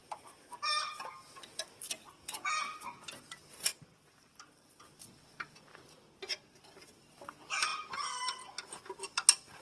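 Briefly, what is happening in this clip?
Short bursts of bird calls, several times over, with scattered light clicks and knocks in between.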